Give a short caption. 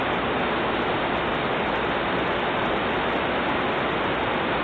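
Steady, loud rush of water with no breaks or changes, typical of floodwater running.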